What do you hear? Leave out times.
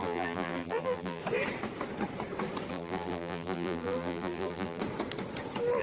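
Pedal boat being pedalled: a continuous rattle of the pedal drive and paddle wheel, with many small clicks, as the paddles churn the water.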